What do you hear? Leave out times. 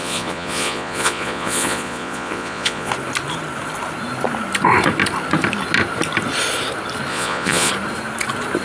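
Close-up eating sounds of rice and dried eel being eaten by hand: many small wet lip smacks and chewing clicks.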